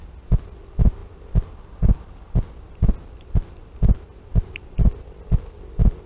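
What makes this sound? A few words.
thumping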